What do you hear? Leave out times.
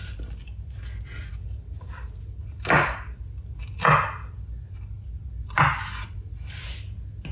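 Kitchen knife chopping bundles of okra pods on a wooden cutting board: seven sharp cuts at uneven intervals.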